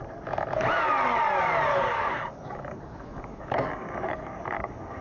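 Abu Garcia Ambassadeur 1500C baitcasting reel casting: the free-spinning spool gives a whine that falls in pitch as it slows, then stops sharply when the spool is thumbed. A second or so later there is a sharp click as the handle is turned, then fainter winding noise from the reel.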